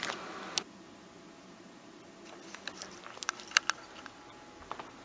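Kyocera ECOSYS M3540idn laser printer running with sharp clicks, then shutting down about a second in. Scattered light clicks and ticks follow.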